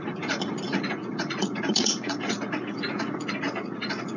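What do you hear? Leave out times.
A clock ticking faintly and steadily, with a handful of louder sharp clicks and taps from brass clock wheels and arbors being handled and seated in a movement's plate.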